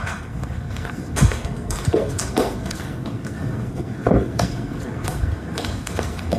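Scattered taps and knocks, about seven in all, as someone walks across the floor and handles clear plastic storage containers; the loudest knock comes a little past the middle.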